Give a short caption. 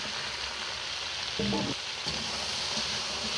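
Hot oil in a kadhai crackling with small irregular pops.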